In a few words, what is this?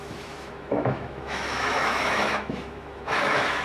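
hand plane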